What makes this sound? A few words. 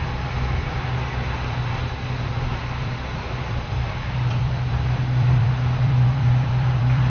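machinery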